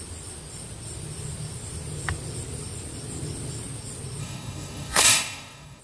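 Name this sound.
air rifle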